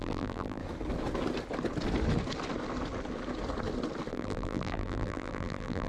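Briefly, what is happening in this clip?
Mountain bike riding over a rough trail: a continuous rush of tyre and wind noise, with many small rattles and knocks.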